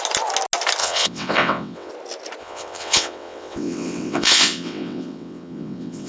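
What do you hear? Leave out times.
Hand tools cutting a wooden beam.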